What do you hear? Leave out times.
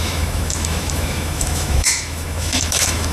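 Side cutters snipping plastic hose clamps off a fuel pump's hose.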